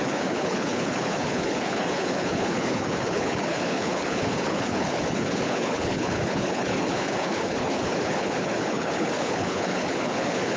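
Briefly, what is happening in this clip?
Mississippi River water rushing over the rock falls of the Chain of Rocks rapids: a steady, even white-water rush.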